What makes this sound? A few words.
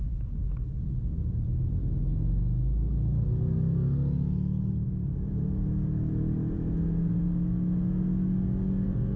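car engine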